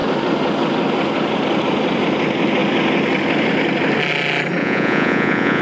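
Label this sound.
RC truck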